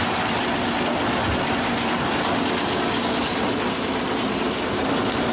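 Plastic egg-box forming and packing machine line running: a steady mechanical din with a low hum and occasional faint clicks.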